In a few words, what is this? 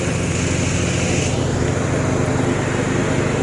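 car engine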